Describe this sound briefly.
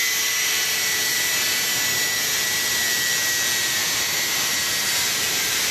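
Angle grinder with a cut-off disc cutting through a stainless steel tube: a loud, steady, high grinding hiss that does not let up.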